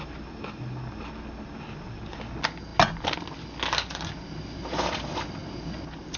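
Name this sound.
frying pan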